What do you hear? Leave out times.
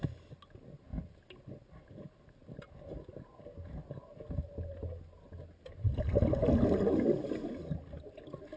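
Scuba diver's exhaled bubbles rushing out of the regulator, heard underwater.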